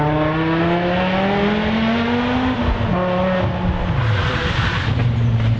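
Rally car engine under hard acceleration, its pitch rising steadily for about three seconds. It drops sharply at a gear change, falls again a second later, and then runs at a steadier, lower pitch.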